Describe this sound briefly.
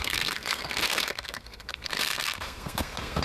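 Hands handling a shichirin charcoal grill: its wire grates are lifted out and set back with a dense run of clinks, scrapes and rustling as fire starter is placed under the bottom grate.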